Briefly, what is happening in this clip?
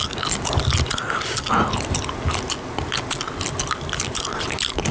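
Close-up gum chewing and mouth sounds right at a foam-covered microphone.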